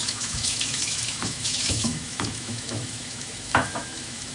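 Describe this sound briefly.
Garlic cloves sizzling in hot oil in a nonstick frying pan, with a few taps of chopsticks turning them.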